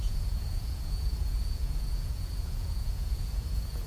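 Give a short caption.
Nature ambience: a steady high-pitched insect trill over a low wind-like rumble.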